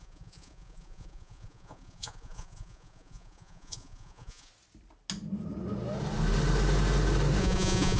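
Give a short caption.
A few light clicks of metal tweezers on a watch case.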